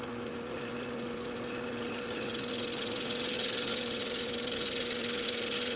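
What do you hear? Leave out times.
Drill press running steadily as a carbide-tipped glass drill bit grinds through a hardened steel file, lubricated with oil.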